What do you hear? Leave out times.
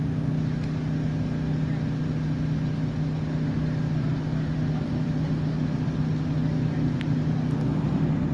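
Steady, unchanging low hum of an idling utility bucket truck's engine.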